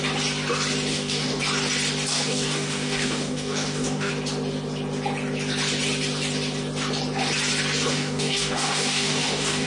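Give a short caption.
Aquarium filter running: a steady electric hum under constantly bubbling, splashing water.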